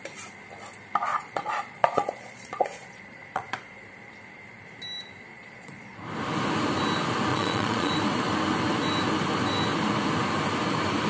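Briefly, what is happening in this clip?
Chicken sizzling in oil in a frying pan as it is stirred with a wooden spatula. After a cut, a spatula knocks and scrapes many times as cooked rice is scooped out of a rice cooker's inner pot into a frying pan.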